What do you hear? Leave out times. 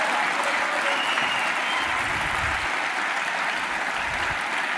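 A large seated audience applauding steadily, dense even clapping throughout.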